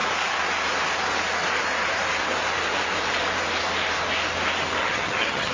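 Audience applauding steadily, with a steady low hum underneath.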